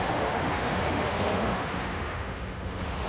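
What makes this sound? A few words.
ocean waves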